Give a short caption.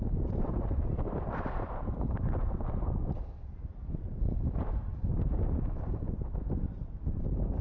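Strong wind buffeting the microphone of a 360 camera on a selfie stick.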